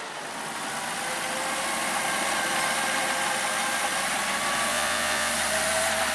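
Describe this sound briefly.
Homemade tractor's engine running as it pushes snow with a front blade, its pitch wavering with the throttle.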